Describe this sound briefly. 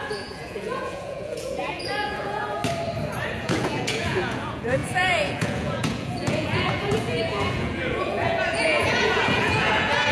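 A basketball bouncing on a hardwood gym floor during youth play, with voices calling out through the game, all echoing in a large gym.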